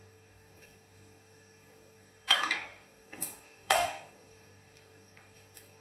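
Kitchen containers clinking as they are set down and picked up on a metal shelf rack: two loud clinks about a second and a half apart, with a lighter one between. A faint steady hum runs underneath.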